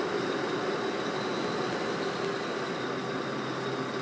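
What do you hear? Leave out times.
Steady machinery and ventilation drone in a ferry's enclosed steel vehicle deck.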